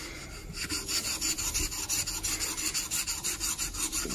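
Steel back of a 3/8-inch Marples Gold Chip chisel rubbed on a 400-grit diamond plate in quick, even back-and-forth strokes, a steady rasping scrape. The back is being lapped flat, the plate grinding off the high spots around a hollow.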